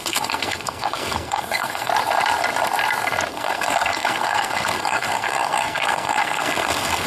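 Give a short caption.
Hand drill boring into a birch trunk.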